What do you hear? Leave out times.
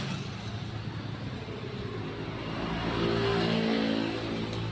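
A motor vehicle's engine passing by.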